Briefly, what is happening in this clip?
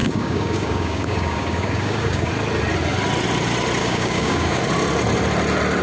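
Motorbike ridden along a road: its engine runs under a steady low rushing noise that grows louder as the ride goes on.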